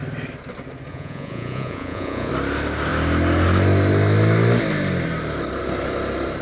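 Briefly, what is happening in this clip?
Motorcycle engine running as the bike rides along at low speed.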